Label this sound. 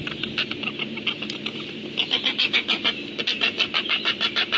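heron chick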